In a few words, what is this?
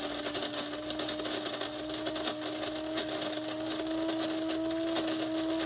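coffee grinder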